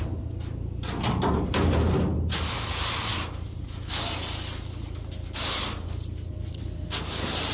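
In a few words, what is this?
rake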